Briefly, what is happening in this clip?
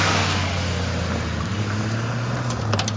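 Honda Civic hatchback rally car driven through a slalom on dirt, its four-cylinder engine revving up and dropping back again and again as it weaves between the cones.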